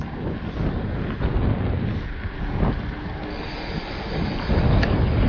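Wind buffeting the camera's microphone: a rough, fluctuating low rumble that stops suddenly near the end.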